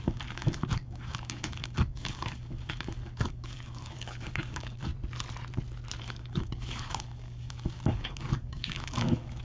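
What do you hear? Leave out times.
Hands squishing, kneading and stretching a large mass of clear slime packed with glitter and small beads, making irregular sticky pops, crackles and crunches.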